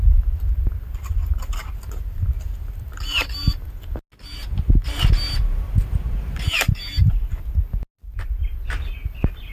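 Handling noise on a handheld camera's microphone: a low rumble with scattered clicks and knocks, broken by a couple of short high chirps.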